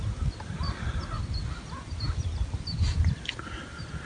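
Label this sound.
boat motor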